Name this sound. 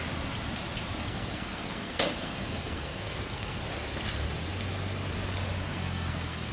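waterfall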